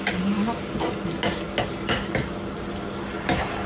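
Wooden spatula knocking and clicking against a non-stick frying pan while chicken livers are stirred. About six sharp, irregularly spaced knocks.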